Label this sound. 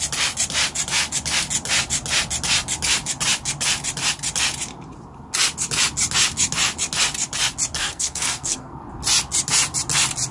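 scrubbing sponge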